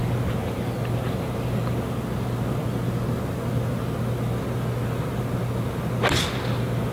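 A golf club striking a ball off the tee: one sharp crack about six seconds in, with a brief ring after it, over a faint steady low hum.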